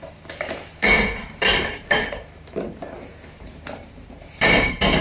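Pampered Chef Ofenmeister stoneware baking dish being tipped and shaken, giving a handful of short knocks and clunks, the loudest near the end. The loaf has risen so much that it is stuck inside and will not slide out.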